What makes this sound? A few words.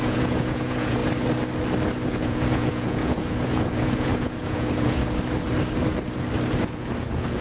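motorboat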